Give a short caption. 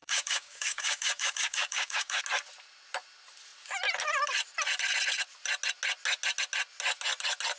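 A fine bastard file is pushed in quick, short strokes across the steel edge of a hatchet, sharpening its bevel.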